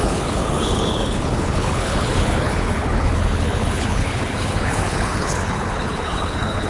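Steady background traffic rumble, with a faint thin high whine coming in about halfway through.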